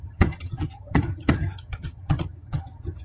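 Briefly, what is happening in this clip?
Typing on a computer keyboard: irregular keystrokes in short runs.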